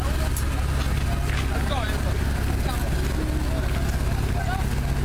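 Cruise ship tender lifeboat's engine idling alongside the pier, a steady low rumble, with people talking faintly over it.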